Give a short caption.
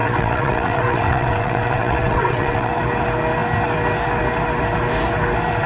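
Electric mixer with beaters running steadily on its lowest speed, a constant motor hum as it mixes the batter.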